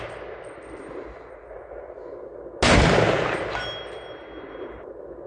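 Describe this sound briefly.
Three shots from a 300 Blackout AR rifle with a 10.5-inch barrel.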